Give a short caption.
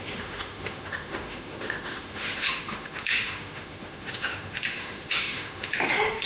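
A person chewing and smacking on glass noodles. Scattered soft clicks and taps come from chopsticks and a spoon on a plate.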